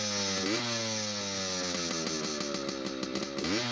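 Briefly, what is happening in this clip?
Yamaha 100cc two-stroke dirt bike engine revved hard.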